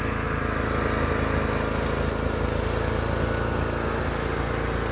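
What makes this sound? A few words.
lawn tractor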